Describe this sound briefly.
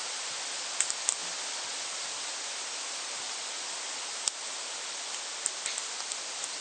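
Small wood campfire crackling, with scattered sharp pops and clicks over a steady hiss, along with rustling footsteps on dry forest-floor litter.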